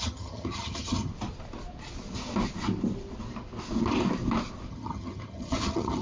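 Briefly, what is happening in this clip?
Hands untying and pulling a ribbon off a large gift box.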